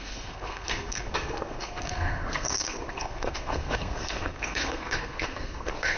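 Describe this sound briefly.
Close-miked eating of chow mein noodles with forks: chewing and slurping with many small clicks and scrapes of forks on plates.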